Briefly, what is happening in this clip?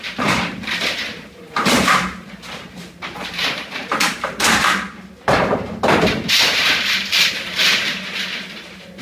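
PEX underfloor-heating pipe being pulled off its coil and laid over foil-faced insulation boards: irregular plastic rustling and scraping, with sharp clacks from a long-handled staple tacker pinning the pipe down.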